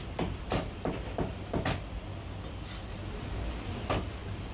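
Steel cleaver chopping through marinated goose onto a thick round wooden chopping block. There is a quick run of about seven chops, roughly three a second, over the first two seconds, then a pause and a single chop about four seconds in.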